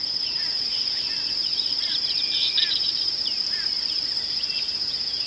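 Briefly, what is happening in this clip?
A steady, high-pitched insect drone from cicadas or crickets, with many short bird chirps and calls over it.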